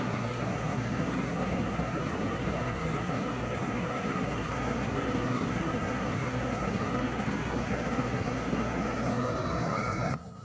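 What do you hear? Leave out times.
Log truck's engine idling steadily, with a steady whine on top.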